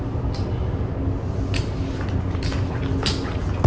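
Light clicks of casino chips and playing cards being dealt onto a blackjack table's felt, a few scattered clicks, then a sharper knock near the end.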